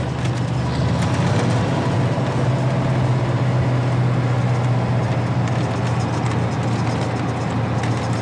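1979 Kenworth W900A semi truck's Cummins diesel engine running at road speed, a steady low drone with road and wind noise over it, heard from inside the cab.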